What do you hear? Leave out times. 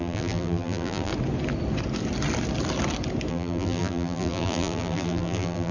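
Plastic parts bag crinkling and crackling as it is pulled and twisted to tear it open, the tough plastic stretching rather than ripping.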